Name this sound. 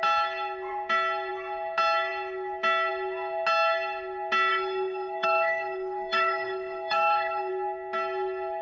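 church bell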